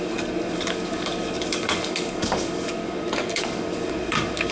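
Small, irregular clicks and taps of a precision screwdriver and tweezers working the screws out of a graphics card's circuit board, over a faint steady hum.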